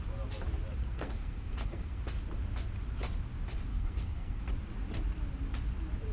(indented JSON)
{
  "title": "Viktoriapark, Berlin, Deutschland - Kreuzberg monument, steps on stairs",
  "date": "2013-08-24 11:40:00",
  "description": "stairway, steps of visitors at the iron Kreuzberg monument, which gave this part of Berlin its name.\n(Sony PCM D50, DPA4060)",
  "latitude": "52.49",
  "longitude": "13.38",
  "altitude": "62",
  "timezone": "Europe/Berlin"
}